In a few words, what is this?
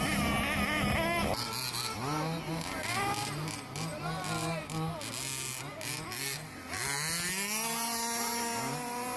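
RC car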